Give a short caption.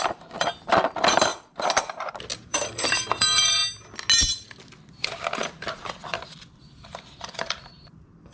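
Knocks, clicks and clatter of the metal tubes, clamp and plastic tool tray of a bike repair stand being handled and assembled.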